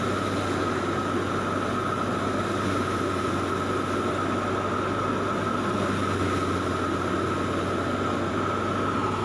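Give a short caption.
Tractor-driven wheat thresher running steadily under load, the tractor's diesel engine and the spinning threshing drum making a constant drone with a strong low hum.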